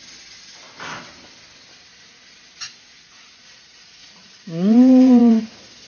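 A person quietly eating a spoonful of chocolate cake, with a faint spoon click, then a hummed 'mmm' of enjoyment lasting about a second near the end.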